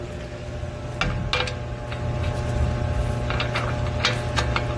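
A few light, scattered clicks and taps from a gloved hand working at an alloy road wheel, over a faint steady hum.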